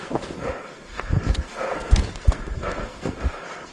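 Footsteps crunching in snow on a snowy woodland trail, a walking rhythm of about two or three steps a second.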